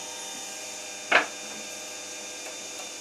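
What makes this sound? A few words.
crosscut saw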